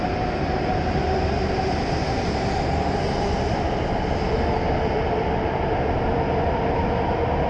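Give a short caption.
W7 series Shinkansen train pulling out and gathering speed, its electric traction motors whining in a slowly rising pitch over the steady noise of the cars rolling past.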